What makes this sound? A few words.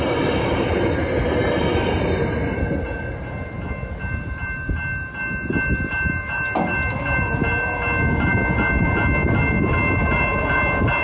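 passenger train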